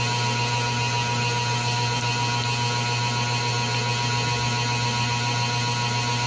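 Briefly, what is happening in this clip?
Steady low electrical hum with faint steady higher tones, unchanging throughout.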